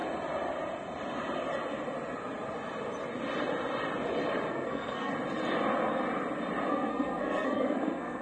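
Jet engines of a SpiceJet Boeing 737 airliner running as it moves along the runway, heard from a distance as a steady rushing noise. The noise grows a little louder around five and a half to seven and a half seconds in.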